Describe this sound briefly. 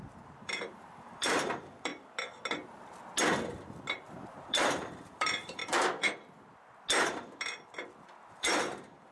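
Hammer blows driving a wheel bearing race into its seat, metal on metal with a ringing clang. A quick run of about eight blows opens it.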